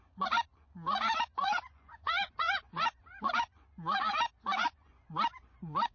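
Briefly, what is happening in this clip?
Hand-blown goose calls working a flock.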